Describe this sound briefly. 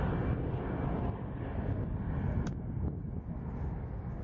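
Airbus A319 jet engines at takeoff thrust as the airliner lifts off and climbs out: a loud, steady, deep rumble with a hiss and a faint whine above it.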